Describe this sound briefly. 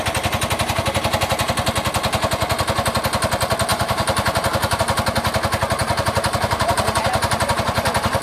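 Small engine driving a water pump that drains the pond, running steadily at speed with a rapid, even exhaust beat.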